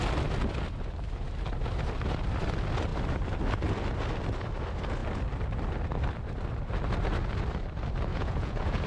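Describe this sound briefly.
Storm-force wind battering a broken tent: a loud, continuous rush of wind with shaking, flapping tent fabric and heavy wind buffeting on the microphone. It surges and eases in gusts, dipping briefly a few times.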